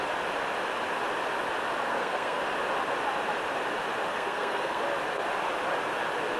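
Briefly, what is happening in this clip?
Water from a large man-made waterfall pouring steadily down the walls of a reflecting pool into the basin below, a continuous rushing.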